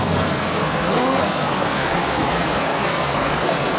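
Heavy downpour and floodwater pouring in through a doorway, a steady rush of water.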